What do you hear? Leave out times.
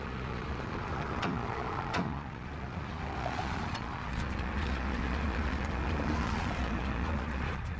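A diesel box truck's engine running with a steady low hum. Bursts of rustling noise and a few sharp knocks from handling around the truck sound over it.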